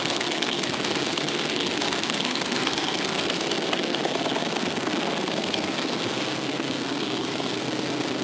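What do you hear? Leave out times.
2011 Harley-Davidson Dyna Fat Bob's 96 cubic inch V-twin idling steadily through an aftermarket Vance & Hines exhaust, just after being started.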